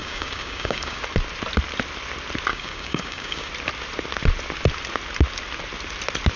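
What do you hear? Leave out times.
Rain falling steadily, with many heavy drops landing close by as sharp, irregular taps.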